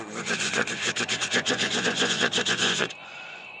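A man's voice making a fast rattling, buzzing noise in imitation of a radiator shaking, for about three seconds before it stops.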